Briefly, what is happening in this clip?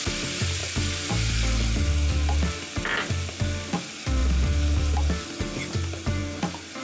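Tilapia pieces in curry paste sizzling as they are stir-fried in a nonstick wok, with a metal spatula scraping and tapping against the pan now and then.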